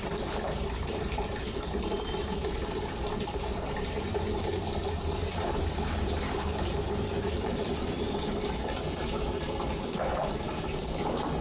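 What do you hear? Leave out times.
Water splashing and pouring in plastic basins and a bucket as leafy greens are rinsed and swished by hand, with a few short louder splashes.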